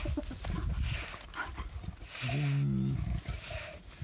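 A leopard and a spotted hyena feeding on a carcass: irregular rustling, tearing and knocking of the kill, with one low, drawn-out growl lasting under a second about two and a half seconds in.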